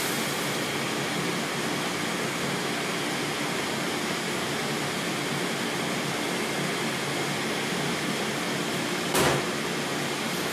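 Steady even whooshing noise like a fan running, with a brief hiss at the start as liquid goes into the hot frying pan. One sharp knock about three-quarters of the way through.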